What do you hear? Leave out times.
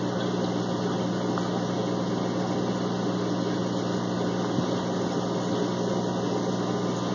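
Steady low electric hum of a reef aquarium's pumps.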